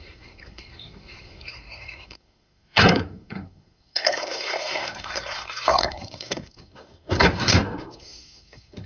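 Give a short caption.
Liquid being poured and sloshing, heard as a series of short cut-together clips, with a few sharp clicks or knocks in between.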